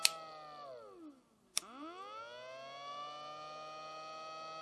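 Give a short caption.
Alphacool DC-LT 2600 ceramic 12 V pump motor running on the bench before it is filled with coolant, with a steady high whine.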